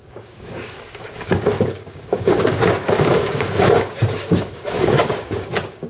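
Scuffling commotion of a person scrambling over a cloth-covered table and tumbling to the floor with a cardboard pizza box: a run of thumps and knocks with rustling, busiest in the middle and dying away near the end.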